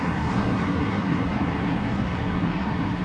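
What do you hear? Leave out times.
Two coupled Class 158 diesel multiple units pulling away under power, a steady engine rumble with a faint high whine that slowly fades as the train draws off.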